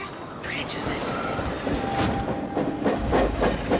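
Moving train rumbling and clattering on the rails, heard from inside a wooden boxcar, getting louder with heavier knocks in the second half.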